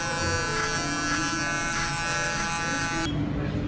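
Electric hair clippers buzzing steadily as they shave the hair up the back of the neck into an undercut, stopping abruptly about three seconds in.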